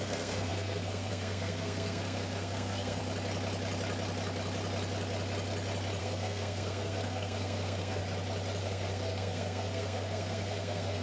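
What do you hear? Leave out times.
Rat rod truck's engine running through short dual straight pipes.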